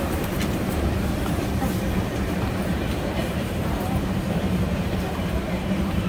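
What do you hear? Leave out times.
A train running on the line by the platform.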